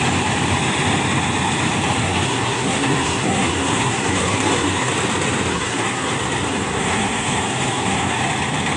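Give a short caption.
Malkit combine harvester running steadily while cutting a rice crop, giving constant engine and machinery noise.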